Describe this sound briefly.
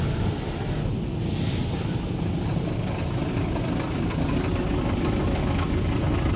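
Touchless car wash machinery and water spray heard from inside the car's cabin: a steady low rumble that slowly builds.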